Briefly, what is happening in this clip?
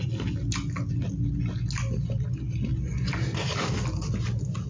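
Close-miked chewing of a person eating red beans and rice, with frequent short sharp clicks of the mouth and fork throughout. A steady low hum runs underneath.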